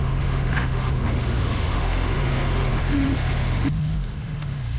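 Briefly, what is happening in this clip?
Small skid-steer loader's engine running steadily while the machine drives, with some clattering.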